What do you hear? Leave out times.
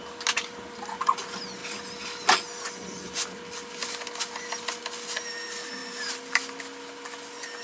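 Scattered clicks and knocks of a screwdriver and plastic housing parts as a Cuisinart drip coffee maker is reassembled.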